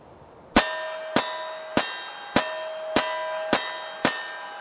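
Walther PP .380 ACP pistol firing seven shots in steady succession, about one every 0.6 seconds, each shot followed by a ringing metallic clang.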